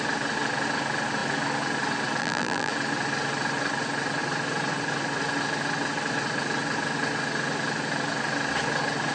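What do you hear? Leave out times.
Milling machine running an end mill through a slot in a metal bar: a steady machine whine with a constant hiss from the mist coolant spray, the cut going on without a break.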